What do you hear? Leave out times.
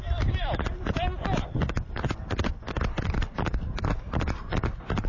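Quick, regular running footfalls on a dirt track with the knock and rattle of gear, picked up close by a body-worn camera on the running officer.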